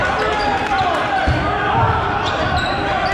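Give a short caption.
Rubber dodgeballs thudding and bouncing on a gymnasium floor, a dozen or so irregular hits, under a steady layer of many players' voices echoing in the hall.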